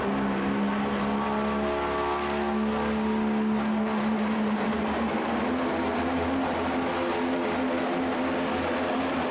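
Diesel engine of a pro stock diesel pickup running flat out under load while pulling a weight-transfer sled, a loud steady drone. Its pitch steps up about one and a half seconds in and again around the middle.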